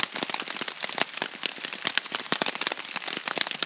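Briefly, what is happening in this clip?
Rain falling on a tarp shelter overhead: many separate drops landing close together at an irregular rate.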